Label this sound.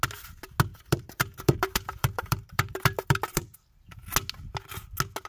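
hammer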